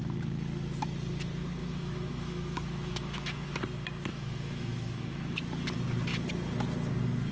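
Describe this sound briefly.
Tennis rally.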